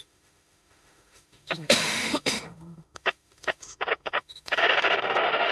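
A short rush of noise about two seconds in and a few sharp clicks, then near the end a steady, narrow-band hiss of two-way radio static comes on.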